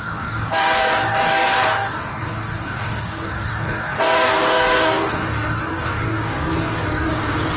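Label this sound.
train horn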